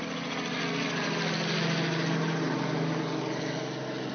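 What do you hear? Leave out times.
A motor vehicle's engine running.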